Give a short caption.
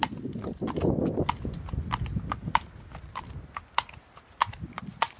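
A horse's hooves clip-clopping on a tarmac path at a walk: a steady rhythm of sharp hoofbeats.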